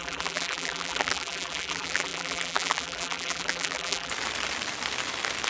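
Steady rain falling on a wet street: an even hiss with scattered raindrop ticks.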